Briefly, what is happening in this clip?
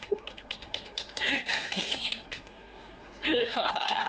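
A run of quick computer keyboard clicks in short groups as the photos are paged through, mixed with brief vocal sounds from a person.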